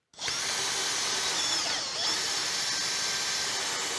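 Hand-held electric drill starting up about a third of a second in and running steadily, drilling the 6.2 mm tap-drill hole for a helicoil into the steel top cap through a linear rail used as a drill guide. Its whine dips sharply and recovers about two seconds in, as the bit loads up in the cut.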